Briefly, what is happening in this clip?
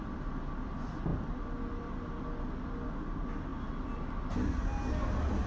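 Running noise of a Tokyo Metro Marunouchi Line 02 series subway train, heard from inside the car.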